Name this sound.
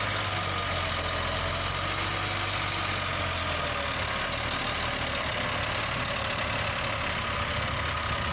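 diesel engine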